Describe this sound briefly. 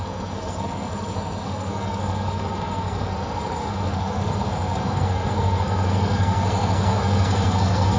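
Two EMD SD70M-2 diesel locomotives, 16-cylinder two-stroke engines, approaching in high throttle, their drone growing steadily louder.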